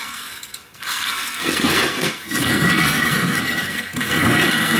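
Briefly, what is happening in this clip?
Steel parts clinking and knocking as a bicycle sprocket cluster is handled on a steel plate.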